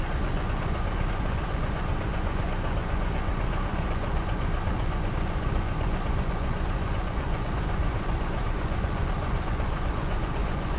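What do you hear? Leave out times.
A heavy diesel engine running steadily at idle, with an even, unchanging level throughout.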